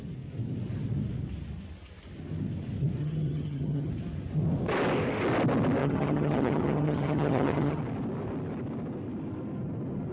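Film storm effect: rolling thunder over a steady hiss of rain, with a louder crash of thunder about four and a half seconds in that slowly dies away.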